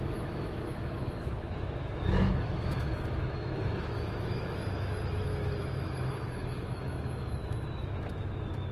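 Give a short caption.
Volvo FH16 520's 16-litre straight-six with an open exhaust pipe, heard from inside the cab.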